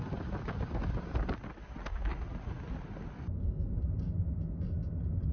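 Car driving along a road: a loud, steady low rumble of engine and road noise. About three and a half seconds in the sound changes abruptly to a duller rumble with a steady low drone.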